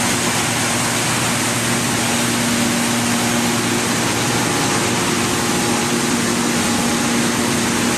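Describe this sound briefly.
Corn mill machinery running: motors and sifters give a loud, steady drone with a low hum.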